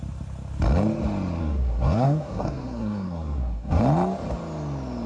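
BMW 535i revved three times through an ABC bypass exhaust with its cutout valves open. Each throttle blip climbs quickly and then falls back to idle, about a half, one and a half and three and a half seconds in.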